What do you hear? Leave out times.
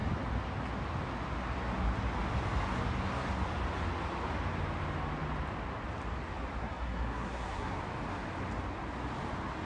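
Steady city street traffic noise from cars on the road.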